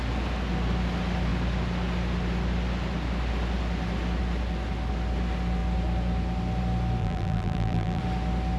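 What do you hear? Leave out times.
Passenger ferry's engines running steadily at cruising speed, a low hum, under the rushing of the wake churning behind the stern.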